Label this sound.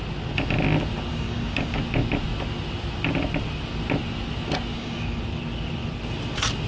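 fin screw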